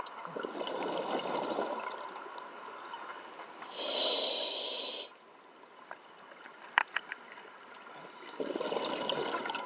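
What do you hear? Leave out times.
Scuba diver breathing through a demand regulator underwater.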